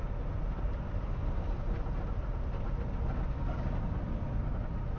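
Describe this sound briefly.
Steady low drone of a Kenworth T680 semi truck's engine and road noise, heard from inside the cab while cruising at highway speed.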